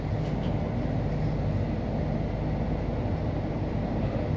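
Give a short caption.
Steady engine and road noise heard inside a city bus driving at speed, with a few faint clicks from the cabin.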